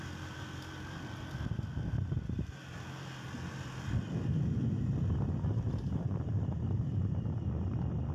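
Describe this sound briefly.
Motorcycle running on the move, with wind buffeting the microphone.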